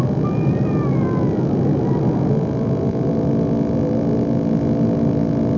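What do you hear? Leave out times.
Steady drone of an airliner cabin in flight.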